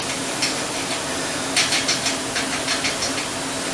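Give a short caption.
A makeup brush stroked against the eyebrows: faint, irregular scratchy ticks that come in clusters, over a steady low hum.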